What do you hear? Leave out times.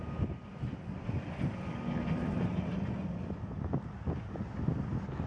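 Heritage electric tram running along street rails with a steady rolling rumble.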